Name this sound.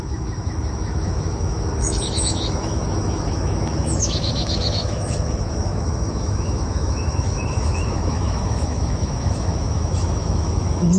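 birds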